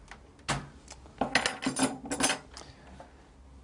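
Thin metal expansion-slot covers being pulled out of a Macintosh IIx case and handled: a few light metallic clinks and rattles, one about two-thirds of a second in and a busier run from about one and a half to two and a half seconds.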